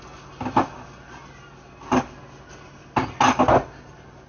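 Short knocks and clunks of grocery items being set down on pantry shelves: single knocks about one and two seconds in, then a quick run of louder knocks about three seconds in.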